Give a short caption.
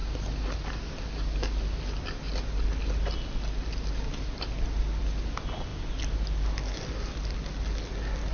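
Chewing of crispy chicken hawawshi (Egyptian baked bread stuffed with spiced chicken) close to the microphone, with scattered small crunches and clicks over a steady low hum.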